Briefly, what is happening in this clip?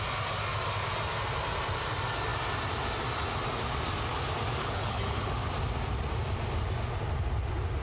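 Jet aircraft engines running loud, with a whine that glides slowly lower.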